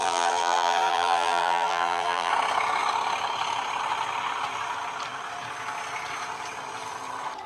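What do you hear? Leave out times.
Coastal DCC sound decoder playing a Class 37 diesel engine sound through a 27mm bass speaker in a Bachmann OO-gauge model. The engine runs steadily.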